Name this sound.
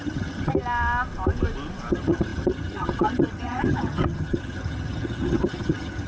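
water splashing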